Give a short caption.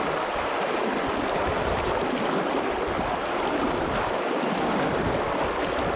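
Steady rush of flowing river water.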